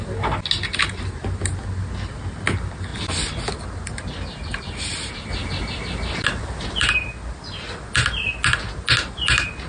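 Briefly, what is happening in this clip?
Keys of a Keychron Q11 aluminium-cased split mechanical keyboard being pressed.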